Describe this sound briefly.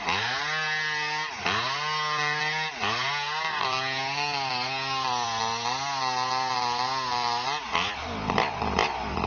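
Maestro mini two-stroke chainsaw ripping a felled coconut palm log lengthwise, running at full throttle.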